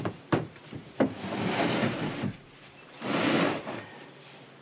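A Turbo 350 automatic transmission being dragged across a pickup truck bed: a few sharp knocks and clunks, then two scraping slides of about a second each.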